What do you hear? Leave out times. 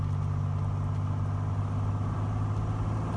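Cessna 182's piston engine and propeller running steadily during the takeoff roll, heard from inside the cabin as a steady low drone.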